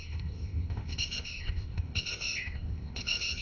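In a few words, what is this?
animal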